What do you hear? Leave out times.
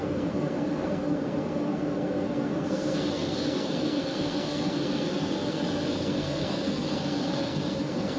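A Gema OptiFlex 2 manual electrostatic powder-coating gun spraying powder on compressed air.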